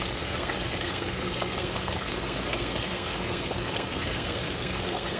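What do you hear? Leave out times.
Cornmeal-dredged pompano fillets deep-frying in a pot of hot oil.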